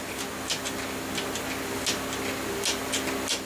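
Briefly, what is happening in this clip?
About half a dozen sharp, irregular clicks and taps from a mountain bike's V-brakes and brake lever being worked by hand while the brakes are adjusted, over a steady low hum.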